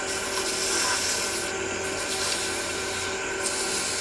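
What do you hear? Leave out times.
220-grit sandpaper rubbing on a small mahogany spindle spinning on a wood lathe: a soft hiss that swells and fades as the paper is pressed on, over the lathe motor's steady hum.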